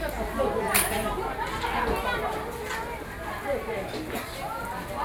貴陽街二段164巷, Taipei City - Traditional markets